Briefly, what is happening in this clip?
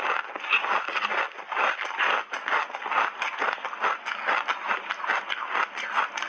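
Ice chips coated in matcha and milk powder being crunched between the teeth, a dense, rapid run of crisp cracks, along with a gloved hand scraping through more coated ice in a metal bowl.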